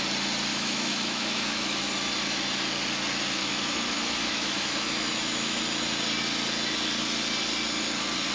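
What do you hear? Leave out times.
Wood-Mizer LT15 portable band sawmill cutting a small hickory log: its gas engine runs steadily under load while the band blade hisses through the wood.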